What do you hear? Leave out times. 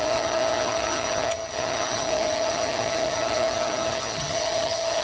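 Vacuum cleaner running steadily: a constant high whine over a rushing suction noise, its pitch wobbling slightly now and then, with a few brief knocks.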